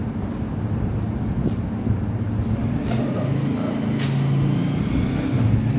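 Gift wrapping paper and packing tape being handled, rustling and crinkling, with a short sharp rip of tape about four seconds in, over a steady low engine-like hum.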